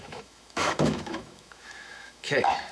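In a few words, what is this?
speech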